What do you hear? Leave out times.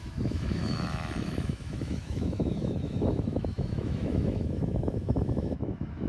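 Align T-Rex 550L Dominator electric RC helicopter flying overhead, its spinning rotor and motor heard as a whooshing sound with a high whine that rises and falls as it swoops past.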